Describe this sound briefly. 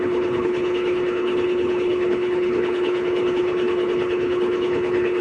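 Clausing Metosa 24-by-120-inch engine lathe running under power, a steady mechanical hum with one strong, unchanging tone from the spindle drive and headstock gearing.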